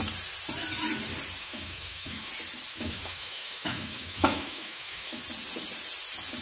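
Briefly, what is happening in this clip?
Cubes of bottle gourd sizzling as they fry in hot oil in a kadhai, stirred with a metal spoon that scrapes and knocks against the pan now and then.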